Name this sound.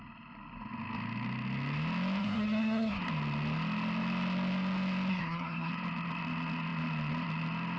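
ATV engine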